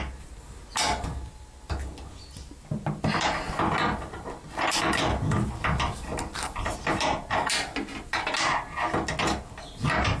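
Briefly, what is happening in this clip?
Wrench tightening the lock nut on a washing machine's adjustable leveling foot: irregular clicks and scrapes of metal as the wrench is fitted and turned in short strokes, locking the foot at its set height.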